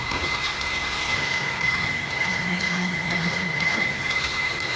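Milking machine equipment running in the parlour: a steady hiss with a constant high whine and scattered light clicks, and a low hum for a couple of seconds in the middle.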